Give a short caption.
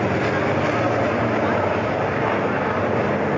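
Racing trucks' diesel engines running continuously as they lap the circuit, mixed with voices talking.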